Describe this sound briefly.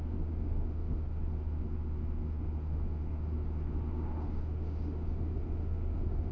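Kawasaki Versys 1000 SE's inline-four engine running steadily while riding along an open road, heard from the rider's seat with road and wind noise.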